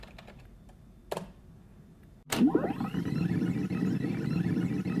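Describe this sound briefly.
Computer keyboard clicks as a reboot command is entered.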